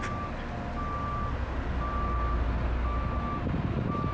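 A vehicle's reversing alarm beeping steadily, one half-second beep about every second on a single tone, over a low rumble.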